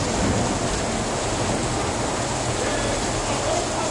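Steady rain falling, a dense even hiss that stays level throughout.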